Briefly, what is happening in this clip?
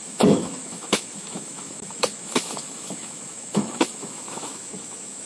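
Oil palm fruit bunches being heaved with a metal spike into a pickup truck's bed: scattered thuds and knocks.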